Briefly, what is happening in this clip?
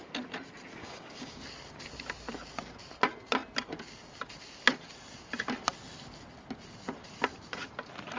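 Wooden chopsticks clicking and scraping against an aluminium mess tin while stirring pork slices, in irregular sharp taps.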